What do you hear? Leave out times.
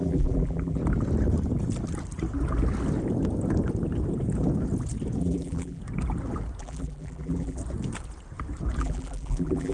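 Sea water splashing and slapping against a plastic sit-on-top kayak riding the chop.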